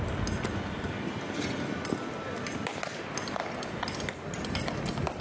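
Baseballs popping sharply into leather gloves at irregular moments as several pairs play catch, over a low murmur of distant voices.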